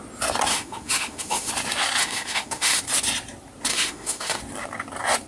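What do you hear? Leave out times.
A sheet of origami paper being folded and pressed by hand along its creases: irregular rustles and short sharp crackles of the paper, with brief pauses between.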